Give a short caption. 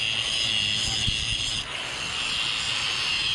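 Multiplaz 3500 plasma torch hissing steadily as it brazes brass into a cracked cast-iron band saw casting.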